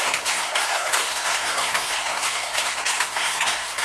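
Congregation applauding in a dense patter of clapping, with a few voices calling out among it.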